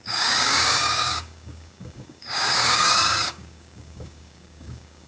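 Power drill boring into wood in two short runs of about a second each, cutting a deeper recess for a keyhole hanger; the motor whines up as each run starts.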